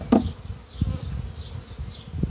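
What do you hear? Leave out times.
Honeybees buzzing steadily around the hives, with a few short wooden knocks as frames are set into a wooden swarm trap box.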